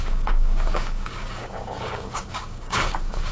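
Paper rustling and brushing as hands handle the pages of a paperback coloring book and smooth them flat, with several brief sharp crackles of paper. The loudest crackle comes about three seconds in.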